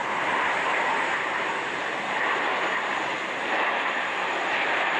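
Aircraft flying overhead: a steady rushing roar of engine noise with no clear pitch or rhythm.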